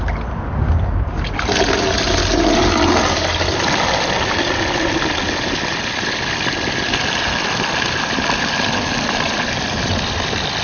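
Water from a garden hosepipe with Hozelock AquaStop connectors pouring into a plastic bucket, a steady splashing fill at about 11 litres a minute. The stream becomes steady about one and a half seconds in.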